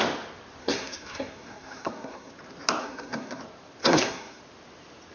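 Plastic push-in retaining clips being pried and pulled out of a car's lower grille and bumper cover with a small screwdriver: a series of about six sharp plastic clicks and scrapes, the loudest a little past three and a half seconds in.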